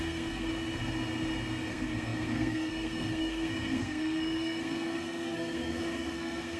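Electric stand mixer running at a steady speed, its motor giving a constant even whine.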